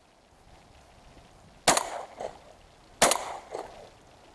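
Two shotgun shots about a second and a half apart, each followed by an echo about half a second later.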